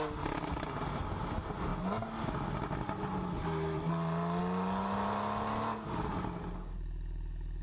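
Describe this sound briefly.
Exhaust of a Porsche 991 Carrera heard right at the tailpipes under hard acceleration. First comes the 3.8-litre naturally aspirated flat-six, its pitch climbing steadily.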